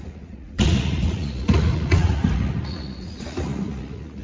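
A volleyball being hit and bouncing in a large sports hall: a run of sharp slaps and thuds, the first about a second in, each ringing briefly in the hall.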